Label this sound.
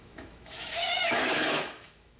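power driver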